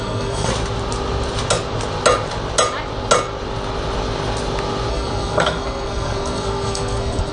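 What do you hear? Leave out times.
Hammer blows on metal at a blacksmith's anvil.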